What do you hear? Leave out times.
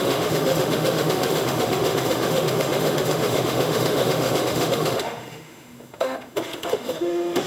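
Brother domestic sewing machine stitching a twin-needle zigzag seam.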